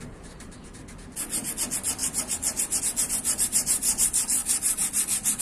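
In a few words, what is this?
file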